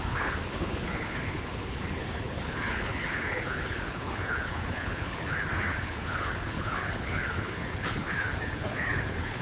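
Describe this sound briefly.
Birds calling over and over in short, crow-like caws, over a steady high-pitched hiss.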